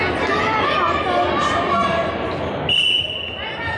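A referee's whistle blown once, a short steady high blast about three seconds in, over people's voices in a large gym.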